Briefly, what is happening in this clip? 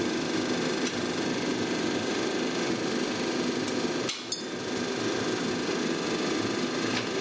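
Mechanically controlled riveting hammer hammering steadily on hot rivets through steel bars, flattening the rivet ends into heads.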